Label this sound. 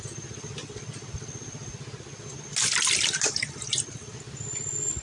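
water splash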